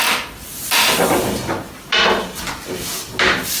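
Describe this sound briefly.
Long thin wooden rolling pin (oklava), with yufka dough wound around it, rolled back and forth over a floured glass tabletop.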